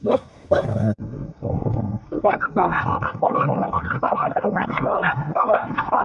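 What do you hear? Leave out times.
Tibetan mastiff puppies.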